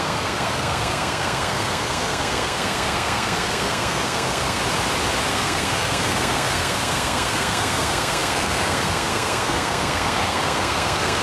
a stop at a quiet pond covered with duckweed and surrounded by thick bushes. big, dense trees pouring a rich, fading swoosh with thousands of their small leaves. sparse bird chirps, a rooster from a nearby farm. at one point a shriveled leaf fell down on the recorder.
Poznan, Poland, 22 June, 12:14